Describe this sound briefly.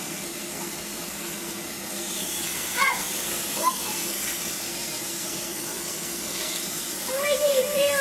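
Garden hose spraying water onto a wet concrete patio, a steady hiss.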